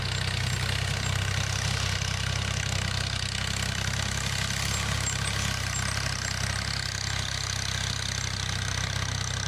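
Tractor engine running steadily with an even, low drone, as the tractor works a ploughed field.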